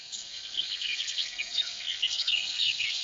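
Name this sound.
birds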